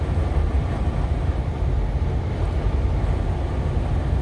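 Steady low rumble of road and wind noise from inside a vehicle driving on a highway in high winds.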